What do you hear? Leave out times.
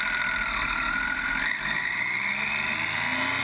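Motorcycle riding downhill, heard from low beside the front wheel.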